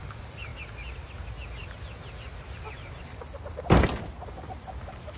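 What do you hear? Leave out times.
Chickens clucking.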